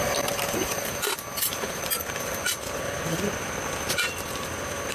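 Sharp metallic clinks from drum brake springs, shoe hardware and a spring tool being worked off a rusty rear brake assembly. About six separate clinks come at uneven intervals, some with a brief metallic ring.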